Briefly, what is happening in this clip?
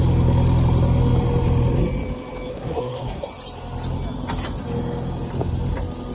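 JCB backhoe loader's diesel engine running under load as the backhoe arm digs, with a steady hydraulic whine.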